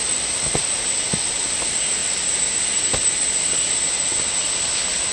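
A steady, high-pitched drone of forest insects over a soft hiss, with a few soft footsteps on a dirt trail, about four in all.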